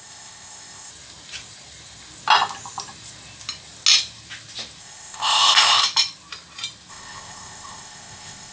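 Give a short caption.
Metal spoon scraping papaya seeds out of a halved papaya and tapping them onto a ceramic plate, soft scrapes and light ticks.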